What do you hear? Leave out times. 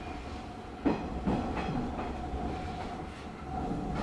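Hanshin 5500 series electric train running: a steady rumble and whine, with a few sharp wheel clicks over rail joints.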